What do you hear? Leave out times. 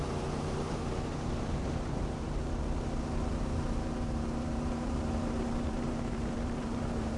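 Airboat's engine and open air propeller running at speed, a loud, constant drone that holds one steady pitch.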